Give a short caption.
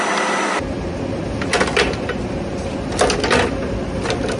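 Scattered metal clicks and clinks of hand tools working the melted fused disconnect switch loose inside its steel box, over a steady hum of running rooftop HVAC equipment.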